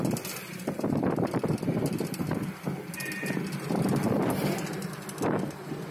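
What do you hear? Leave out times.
A car driving along a road, heard from inside the cabin: steady engine hum under uneven road and wind rumble.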